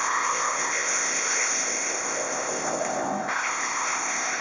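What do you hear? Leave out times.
Tractor engine running under load, driving a JF Z200 willow harvester that cuts and chips energy-willow stems and blows the chips into a trailer.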